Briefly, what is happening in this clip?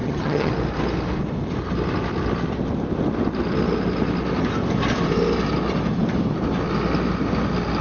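John Deere tractor's diesel engine running as the tractor and a towed boom sprayer roll over a concrete bump track, with knocks and rattles from the machinery riding over the bumps.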